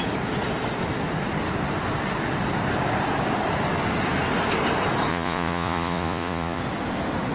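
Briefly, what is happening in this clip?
Alstom Citadis 302 tram running towards the listener along its track, a steady rolling rumble and hum that swells a little as it nears.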